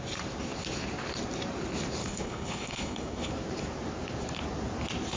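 A sheet of paper being folded and creased by hand: soft, irregular crackles and rustles as fingers press and tuck the folds, with a few sharper ticks.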